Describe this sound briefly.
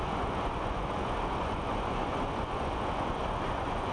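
Steady, loud rush of airflow and engine noise from a weight-shift microlight trike in level cruise. The pusher engine and propeller run at constant power, and the wind rushes over the wing-mounted camera.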